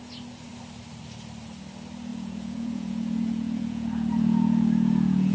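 A motor vehicle's engine running, growing louder over about two seconds and then holding steady.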